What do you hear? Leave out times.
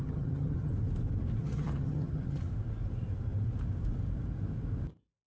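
Steady low rumble of road and engine noise inside a moving car.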